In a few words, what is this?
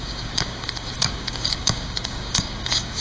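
pen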